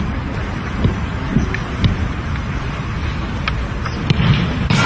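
A football being touched and kicked: about five dull thumps of boot on ball at uneven intervals over a steady low outdoor rumble, with a short rushing hiss near the end.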